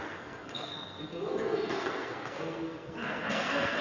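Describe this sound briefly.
Table tennis balls repeatedly clicking off paddles and the table tops, short sharp hits at an irregular pace, with voices in the hall.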